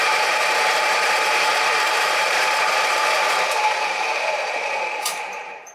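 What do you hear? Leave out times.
Pillar drill running steadily, its bit boring into the wooden body of a bassoon.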